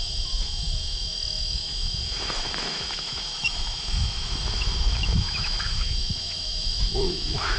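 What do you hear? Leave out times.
Wind rumbling on the microphone, with faint rustles and light clicks of handling and reeling as a short ice-fishing rod is lifted and reeled in. A steady high whine runs underneath.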